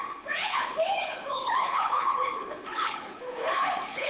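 Girls shouting and squealing at high pitch while playing in a swimming pool, several short calls one after another.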